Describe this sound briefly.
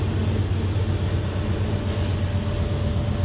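Several diesel-electric freight locomotives rolling slowly past, their engines running with a steady low hum.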